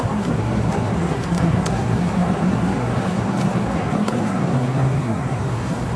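A steady low motor hum, with a few faint light clicks scattered through it.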